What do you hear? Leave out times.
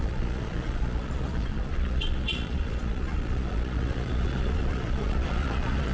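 Street traffic noise: a steady low rumble of passing vehicles.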